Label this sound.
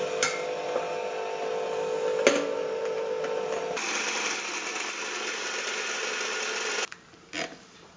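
hand mixer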